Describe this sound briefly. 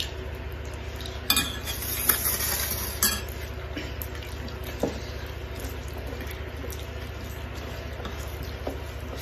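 Hands mixing and scooping rice and curry on metal plates.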